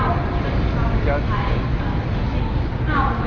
National Taiwan Museum, Taipei City - Protest
Opposition to nuclear power, Protest
Sony PCM D50+ Soundman OKM II
27 April